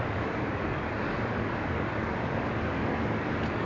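Steady, faint hiss of background room noise, with one faint click near the end.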